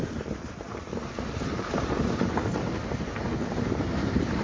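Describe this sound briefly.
Wind buffeting the microphone.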